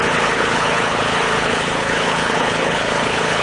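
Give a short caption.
Troy-Bilt Pony 42 riding lawn mower engine running steadily at an even pitch as the mower pulls away across the grass.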